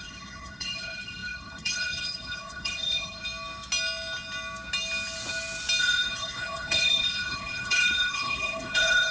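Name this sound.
locomotive bell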